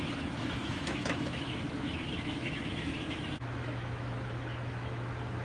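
Steady roar of a commercial kitchen's gas burners and exhaust around a stacked aluminium dumpling steamer. About three and a half seconds in, the sound cuts abruptly to a steadier low hum.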